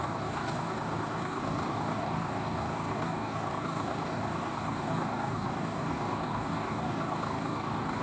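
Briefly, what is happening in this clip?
Swaraj 963 FE tractor's three-cylinder diesel engine running steadily, powering a mounted backhoe loader.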